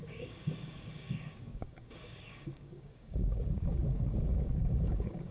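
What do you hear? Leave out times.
Scuba diver breathing through a regulator underwater: a hissing inhale.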